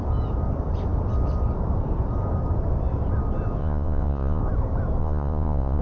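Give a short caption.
Birds calling in the background with short high chirps scattered throughout, over a steady low rumble.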